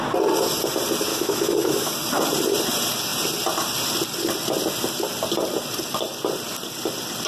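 Diced bacon spooned from a stainless-steel bowl into hot oil in a large aluminium pot: a sizzle starts just under half a second in and keeps on, with the clink and scrape of a metal spoon against the bowl and pot.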